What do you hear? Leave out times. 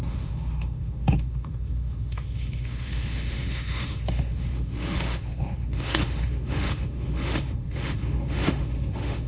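Mouthfuls of powdery freezer frost being crunched and chewed close to the microphone, a long run of crisp crunches, over a steady low hum.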